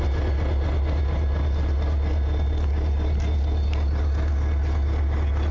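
EMD SD40-2 diesel-electric locomotive's 16-cylinder two-stroke diesel engine running steadily, a loud, unbroken low drone heard from right beside the hood.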